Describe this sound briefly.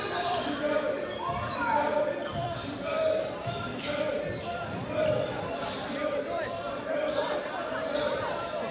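Basketball dribbling and bouncing on a hardwood gym floor during play, over continuous chatter and calls from players and spectators, echoing in a large gym.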